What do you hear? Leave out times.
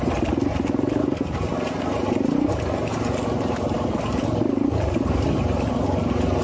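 Suzuki DRZ400E single-cylinder four-stroke dirt bike with an FMF Powercore 4 exhaust, heard from the rider's helmet.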